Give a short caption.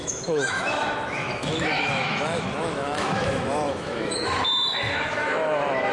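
Basketball game in a gym: many voices from players and spectators calling out and chattering over one another, with a basketball bouncing on the hardwood court.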